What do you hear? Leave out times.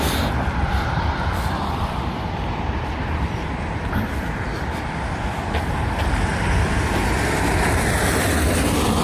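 Road traffic on a multi-lane road: a steady rumble of tyres and engines.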